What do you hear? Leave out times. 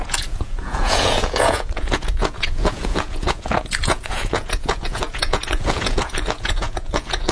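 Close-miked eating of hot-and-sour noodle soup with yuba and sour bamboo shoots.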